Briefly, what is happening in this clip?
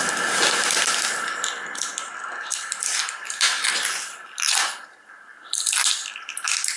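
Thin protective plastic film being peeled off the back of a smartphone, crackling and crinkling in a string of short, irregular bursts.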